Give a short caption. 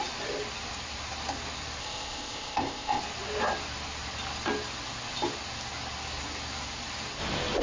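Potato pancakes sizzling in shallow hot oil in a non-stick frying pan, with a slotted spatula clicking, tapping and scraping against the pan as the pancakes are flipped.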